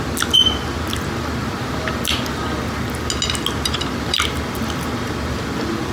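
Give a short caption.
A person chewing and biting barbecue ribs close to the microphone: scattered sharp wet mouth clicks and smacks, some in quick runs, between quieter stretches.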